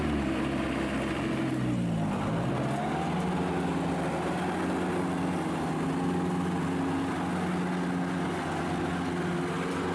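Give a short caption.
2015 John Deere X758 garden tractor's three-cylinder Yanmar diesel running steadily as the tractor drives.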